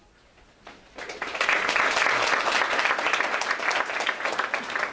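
An audience applauding, breaking out about a second in as a dense patter of many hands clapping.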